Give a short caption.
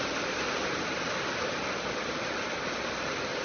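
Heavy rain falling steadily, with runoff streaming off the edge of a roof, an even hiss throughout.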